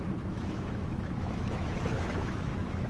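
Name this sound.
ship engine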